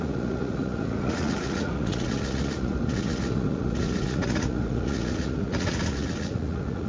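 Short bursts of dry rustling, about eight of them at uneven intervals, over a steady low rumble.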